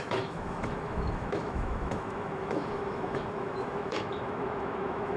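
Footsteps climbing steel stairs: scattered light knocks, the sharpest a little after four seconds, over steady outdoor city background noise with a faint constant hum.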